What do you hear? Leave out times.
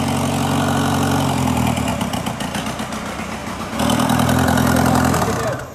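Converted LADA four-cylinder turbodiesel engine running, the turbo blowing hard through its unconnected pipework.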